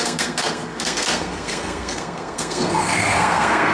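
Otis Gen2 elevator's car door mechanism clicking several times, then the sliding doors opening about two and a half seconds in, letting in a steady rush of louder outside noise.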